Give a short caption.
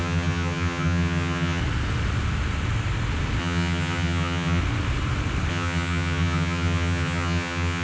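Weight-shift trike ultralight's engine and propeller running steadily in cruise flight, mixed with wind rushing past the wing-mounted camera.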